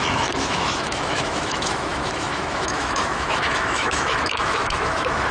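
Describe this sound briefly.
Dogs playing and chasing each other.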